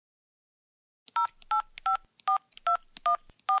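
Phone number being dialed on a keypad: seven short touch-tone beeps, each a two-note tone, about two and a half a second, starting after a silent first second or so.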